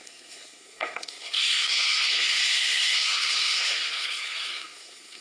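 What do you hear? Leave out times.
A sharp knock.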